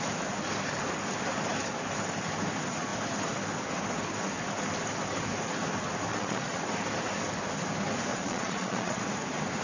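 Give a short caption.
Sikorsky S-61 helicopter's twin turboshaft engines and main rotor running on the helideck, rotors turning before lift-off: a loud, steady rush of noise with a strong high-pitched hiss.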